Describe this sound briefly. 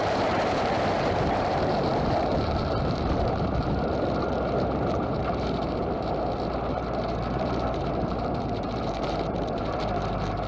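Single-seater racing car's engine, heard from the cockpit with wind rush.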